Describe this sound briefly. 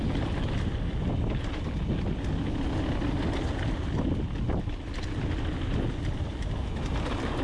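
A Specialized Stumpjumper full-suspension mountain bike ridden fast down a dirt trail, with wind buffeting an action camera's microphone. Tyre noise runs underneath, along with a constant clatter of small knocks and rattles from the bike over rough ground.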